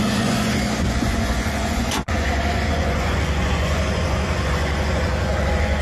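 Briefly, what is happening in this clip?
Truck engine idling steadily.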